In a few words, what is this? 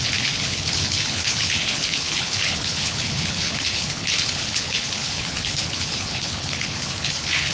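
thunderstorm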